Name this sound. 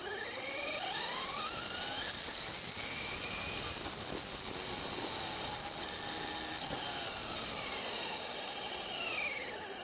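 RC car motor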